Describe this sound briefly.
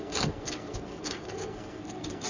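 Magnesium float scraping and rubbing over wet concrete in a run of short, irregular strokes as the fresh patch is smoothed.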